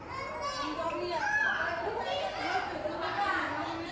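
Toddlers babbling and calling out in a crowded nursery hall, several small voices at once over the chatter of women.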